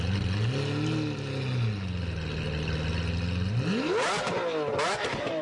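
Lamborghini Aventador LP700-4's V12 running through a Fi Valvetronic exhaust: idling with a gentle rise in revs about half a second in, then two quick throttle blips near the end, the pitch climbing sharply and falling back each time.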